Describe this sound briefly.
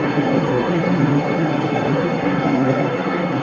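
JR Kyushu 817 series electric train running at a steady speed, heard from inside the motor car: an even rumble of wheels and running gear with a constant hum.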